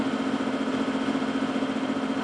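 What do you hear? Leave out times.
Diesel locomotive engine running steadily, an even drone that holds the same pitch throughout.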